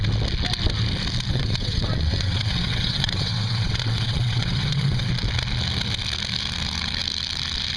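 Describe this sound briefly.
Demolition derby cars' engines running and revving, a loud low drone that rises and falls without a break. A continuous hiss sits above it.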